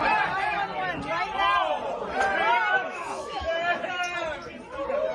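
Several people's voices talking over one another in a heated argument.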